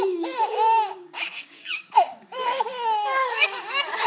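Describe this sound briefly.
Young baby laughing: a string of short, high-pitched giggles and squeals in bursts with short pauses between. These are among the baby's first real laughs.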